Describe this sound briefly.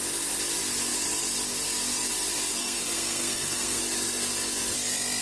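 Bench grinder running, with the steel tip of a screwdriver held against the wheel to grind it down.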